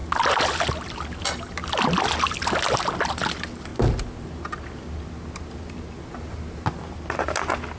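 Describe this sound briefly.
Water splashing and sloshing in three bursts as a hooked perch is played and landed in shallow water.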